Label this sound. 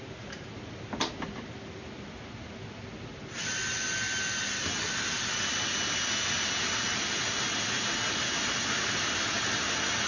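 power drill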